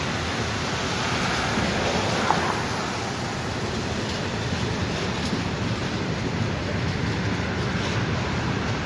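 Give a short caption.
Freight train wagons rolling past on the rails.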